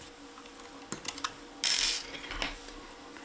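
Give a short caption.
Small metal parts clinking.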